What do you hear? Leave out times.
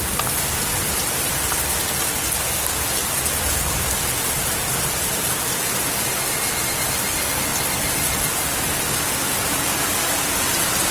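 Heavy rain falling on a pond and the plants around it.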